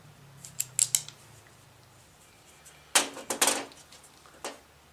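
Small metal and plastic door-handle parts clicking and clattering against a steel workbench as the handle and bracket are assembled by hand: a few light clicks about half a second in, then a louder clatter of several knocks around three seconds in, and one more click near the end.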